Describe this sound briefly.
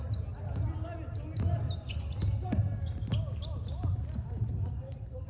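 A basketball bouncing on a hardwood gym court during a game, with voices of players and spectators calling out around it.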